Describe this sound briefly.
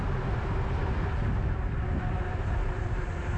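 Wind buffeting and tyre rumble on a GoPro mounted on a moving e-bike, a steady low rush.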